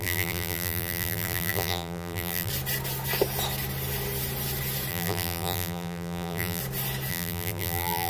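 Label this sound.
cloth rubbing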